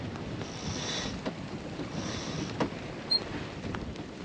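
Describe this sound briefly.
Wind buffeting the microphone over the rush of sea water along a sailing yacht's hull while it sails under its genoa.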